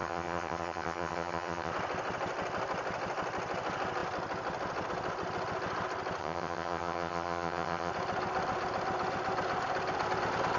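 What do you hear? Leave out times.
Ural motorcycle's flat-twin engine idling steadily while the ignition timing is adjusted at the distributor.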